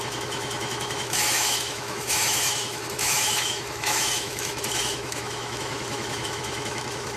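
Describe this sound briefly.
Ridgid K60 sectional drain-cleaning machine running steadily, its electric motor spinning the cable as it is fed into a clogged kitchen branch line.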